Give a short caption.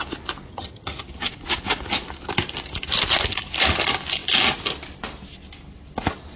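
Panini sticker packet being torn open, with the wrapper crinkling and the stickers handled.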